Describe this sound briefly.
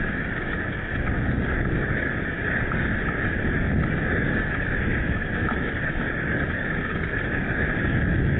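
Riding noise from a mountain biker's camera: a steady rushing hiss with wind buffeting the microphone in low gusts.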